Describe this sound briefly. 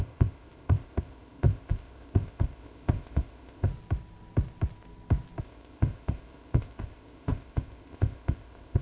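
Amplified heartbeat.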